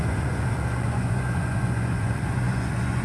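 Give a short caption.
New Holland TC5070 combine harvester running steadily while cutting maize and unloading grain through its auger into a trailer: a steady low engine drone with an even mechanical hiss over it.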